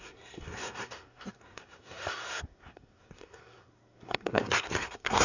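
Handling noise from a handheld camera: irregular rustling and small knocks as it is moved about, with a louder stretch of rustling near the end.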